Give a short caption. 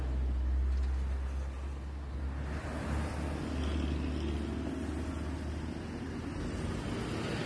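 Road traffic passing a bus stop.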